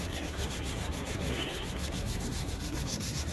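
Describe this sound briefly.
Sanding of a car bumper: a steady scraping with a fast, even pulse.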